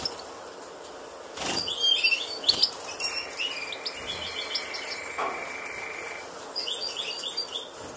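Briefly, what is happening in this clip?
Caged European goldfinches twittering.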